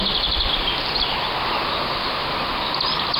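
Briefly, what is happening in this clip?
Songbirds singing in short, repeated high trills over the steady hiss of a trail camera's microphone.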